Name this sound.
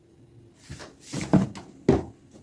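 water, gas stove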